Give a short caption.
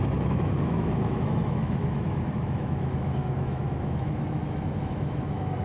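Inside a 2011 NABI 40-SFW transit bus, heard from the rear seats: its Cummins ISL9 diesel engine and ZF Ecolife six-speed automatic transmission running.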